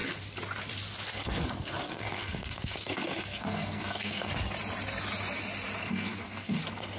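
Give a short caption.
Water running steadily from a pipe fed by a small pump that is weak, so the flow is slow. A low steady hum runs underneath, with a few short thumps.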